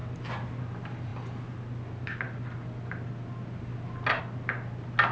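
Scattered small clicks and taps as the plastic camera module of a SMART Board is handled and worked loose from its mount, over a steady low hum. The sharpest clicks come about three and a half and four and a half seconds in.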